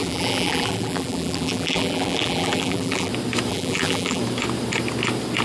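Small hand screwdriver driving a wood screw that resists going into the wood, giving a string of light, irregular clicks about two a second from about one and a half seconds in as it is turned hard.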